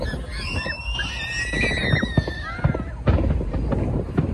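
Aerial fireworks display: shells bursting with repeated bangs and crackles over a low rumble. High, drawn-out whoops from spectators rise over them in the first two seconds.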